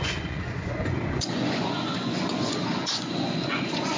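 Masking tape being pulled off the roll and pressed onto a car's body panel, with plastic masking sheet rustling: a few short, sharp rips and crackles.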